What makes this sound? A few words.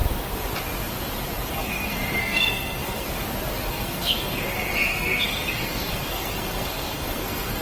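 songbird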